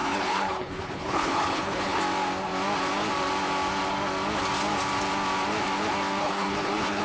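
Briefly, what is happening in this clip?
Race car engine heard from inside the cockpit, held at high revs for long stretches. The revs fall off sharply and climb again a few times.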